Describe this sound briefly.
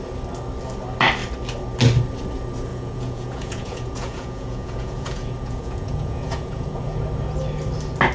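Trading cards and packs being handled on a desk: scattered light clicks with four sharp taps.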